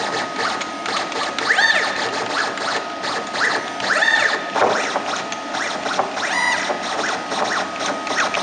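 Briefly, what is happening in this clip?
Three stepper motors from a HobbyCNC kit, driven through their controller, whining through a string of short moves. Each move rises and falls in pitch as the motors speed up and slow down, over a steady high tone.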